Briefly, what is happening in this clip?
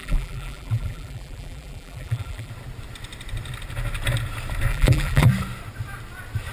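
Airsoft rifle shots.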